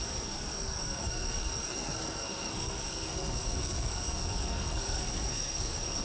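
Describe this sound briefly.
Steady jet whine from the parked Air Force One, a Boeing 747 (VC-25A), several high tones held level over a constant rush.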